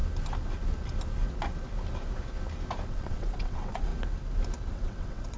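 Irregular clicks of a computer mouse and keyboard as web pages are browsed, over a steady low hum.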